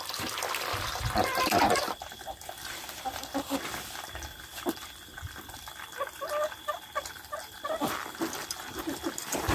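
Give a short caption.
Domestic ducks and chickens dabbling and splashing at a shallow water tub: small irregular splashes and bill clicks, with a few soft bird calls.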